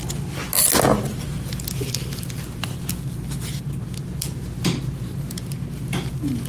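Scissors snipping thread and being handled on a stone countertop. A loud burst of cutting and handling noise comes about a second in, followed by scattered small clicks and taps.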